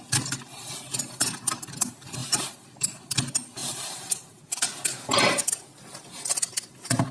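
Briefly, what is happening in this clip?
Small metal hardware (bolts, nuts, washers and steel links) clicking and clinking in irregular bursts as it is fitted by hand to a wooden clamp jaw.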